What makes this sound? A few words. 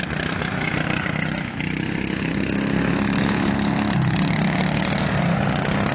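lawn tractor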